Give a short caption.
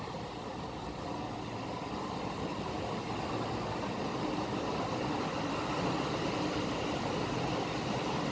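Düwag B100S light-rail car running along an underground platform and into the tunnel: a steady rumble of wheels and running gear, echoing off the tunnel walls.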